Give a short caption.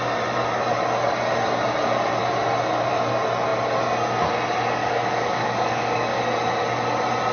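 Handheld hair dryer running steadily, an even rush of blown air over a low, constant motor hum.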